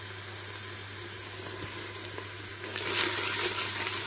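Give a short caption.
Browned onions with garlic and ginger paste frying in hot oil in a clay handi.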